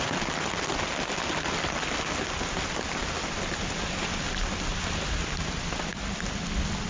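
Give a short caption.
Steady rain falling on trees and leaf litter.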